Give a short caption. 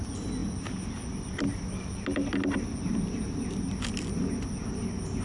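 Steady chirring of crickets and other insects. A few short sharp clicks and creaks come from steel pincers gripping and prying nails or metal tags out of an old wooden utility pole.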